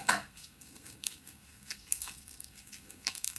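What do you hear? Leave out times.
Slime being squeezed and stretched by hand: irregular sticky clicks and crackles.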